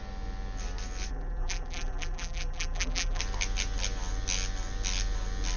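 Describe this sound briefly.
Mummy Tattoo Short rotary tattoo pen running at 7 volts, a steady electric motor buzz whose pitch dips slightly now and then as the needle works into practice skin.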